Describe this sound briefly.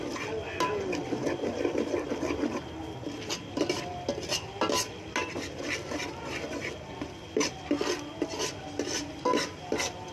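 Metal spoon stirring a thick mixture in a large metal pot, clinking against the pot again and again.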